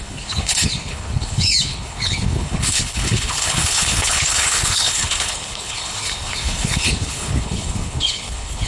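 Rustling of an Indian peafowl's fanned train feathers as it displays and turns, over an irregular low rumble. A small bird gives a short chirping call about one and a half seconds in.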